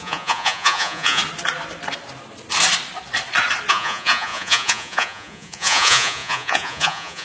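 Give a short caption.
Giant panda chewing a fresh bamboo shoot: irregular crisp crunches and snaps in quick runs, bite after bite, with short pauses between mouthfuls.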